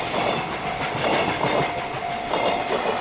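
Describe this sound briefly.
A level crossing bell rings in a steady pulsing rhythm.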